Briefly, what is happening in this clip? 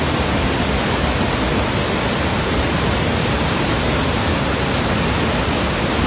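Muddy river in flood rushing steadily over rocks, swollen by torrential rain.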